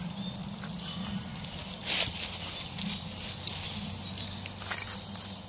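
Split kindling sticks laid one by one on a log: a few light wooden clacks, about three, over a low steady rustle.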